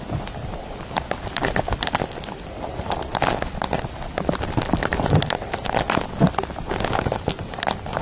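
Shaving cream foam being squished and worked right up close to binaural microphones, giving dense, irregular crackling clicks with soft low squelches underneath.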